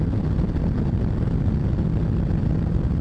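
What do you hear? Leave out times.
Bajaj Pulsar 200NS single-cylinder engine running steadily at high revs under full throttle near the bike's top speed, about 140–147 km/h, mixed with wind rush on the microphone.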